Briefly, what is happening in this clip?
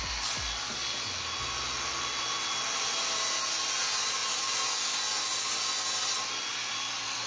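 Cordless angle grinder cutting off a steel pin: a few short bursts.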